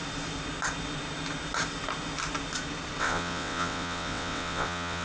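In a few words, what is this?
knife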